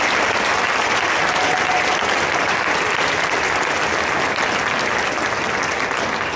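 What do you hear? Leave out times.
Audience applauding, starting at once as the singing stops.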